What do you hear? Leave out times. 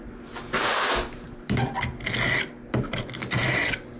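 Utility knife blade scraping along the joints between glass wall tiles, cleaning out the joints in many short, irregular strokes.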